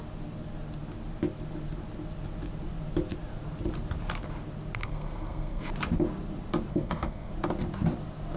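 Utility knife and fingers working at the shrink-wrap of a cardboard box: scattered light clicks and taps, the loudest about five and a half seconds in.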